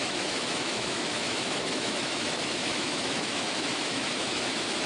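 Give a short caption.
Sgwd yr Eira waterfall pouring down close at hand, heard from the path behind the falling curtain of water: a loud, steady rush of water with no change throughout.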